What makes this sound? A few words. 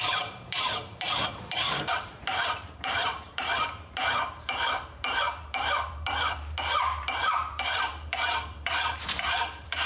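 file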